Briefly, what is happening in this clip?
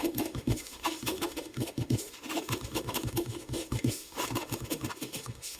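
Ballpoint pen writing letters on graph paper: faint, uneven scratching strokes of the tip on the paper.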